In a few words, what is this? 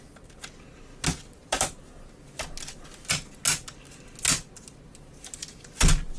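card holders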